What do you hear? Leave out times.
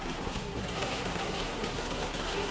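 Heavy rain pounding on a car's windshield and roof, heard from inside the car.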